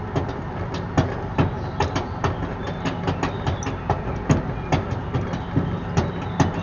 Soundscapes > Urban
Subject : Date : 2025 05/May 19 around 13h Location : Albi 81000 Tarn Occitanie France Weather : Hardware : Zoom H2n on a "gooseneck/clamp" combo for action cams. Processing : Trim and normalised.